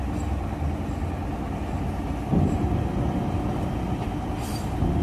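Diesel coach bus engine running low and steady as the bus crawls slowly up a steel ferry loading ramp, with a sudden louder thump about halfway through.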